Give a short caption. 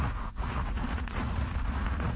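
Fingertips scratching and rubbing a foam microphone windscreen right on the mic.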